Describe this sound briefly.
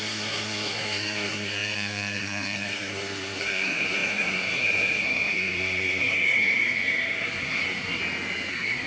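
F-35's Pratt & Whitney F135 jet engine whining on the ground, its pitch falling slowly and steadily as it winds down.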